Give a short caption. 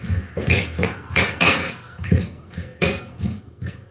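Raw chicken drumsticks being rubbed with seasoning by hand in a bowl: irregular wet slaps and squelches, with the meat knocking against the bowl.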